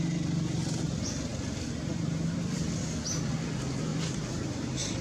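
A motor engine running steadily in the background, a low hum that eases off slightly after about a second, with a few short high chirps over it.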